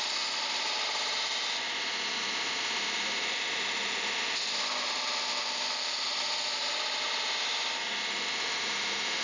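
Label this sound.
belt sander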